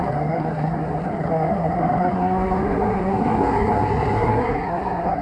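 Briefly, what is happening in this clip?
Go-kart engine heard from on board, revving up through the straights and dropping back for the corners, its pitch rising and falling several times.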